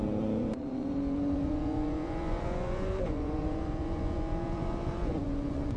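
Motorcycle engine pulling steadily up through the revs, its pitch dropping with an upshift about three seconds in and again about five seconds in, over wind noise.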